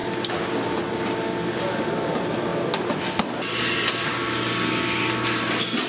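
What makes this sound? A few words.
riveting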